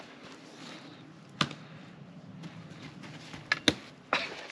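A few sharp clicks and knocks from camping and hunting gear being handled, the loudest near the end, over faint rustling.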